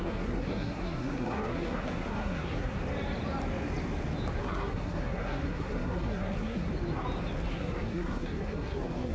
Allees Khalifa Ababacar Sy, Dakar, Senegal - jet d’eau sicap
The roundabout “jet d’eau sicap” and its surrounding buildings is part of a urbanisation projects from the end of 1950’s.
Sicap is part of the name of a number of districts in Dakar that were planned and built by the Société immobilière du Cap-Vert (SICAP).
22 February 2020, 12:31